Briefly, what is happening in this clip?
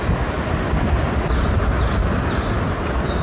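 Forest ambience: small birds singing short, high chirping phrases on and off, over a low, uneven rumble.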